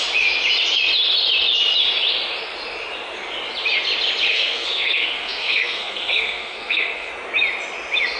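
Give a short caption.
Several songbirds singing over one another.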